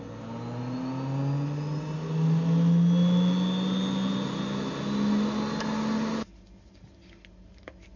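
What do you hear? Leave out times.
Benchtop microcentrifuge spinning up to speed: a whine that climbs steadily in pitch and grows louder.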